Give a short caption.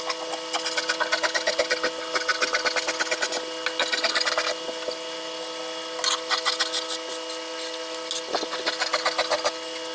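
Tailor's steel shears cutting through trouser cloth: quick runs of snipping clicks, with short pauses between runs.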